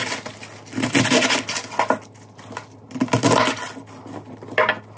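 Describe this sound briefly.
Chef's knife chopping through a head of romaine lettuce on a cutting mat.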